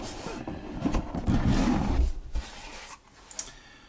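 Cardboard board-game box lid being slid off its base, a rustling scrape of card on card, with a low thump just after two seconds in.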